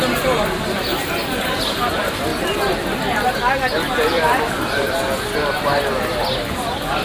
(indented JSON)
{
  "title": "admiralstraße: admiralbrücke - weekend evening soundwalk Admiralsbrücke",
  "date": "2010-06-05 20:55:00",
  "description": "given nice weather, this place is pretty crowded by all sort of people hanging around until late night. famous pizza casolare is just around the corner.",
  "latitude": "52.50",
  "longitude": "13.42",
  "altitude": "37",
  "timezone": "Europe/Berlin"
}